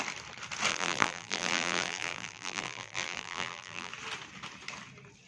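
Plastic courier mailer crinkling and rustling as it is pulled open and peeled off a bubble-wrapped box, fading over the last second or so.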